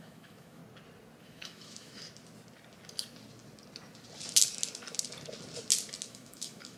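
A person chewing and biting into fried chicken: scattered crisp crunching clicks, sparse at first, then a denser, louder run in the second half.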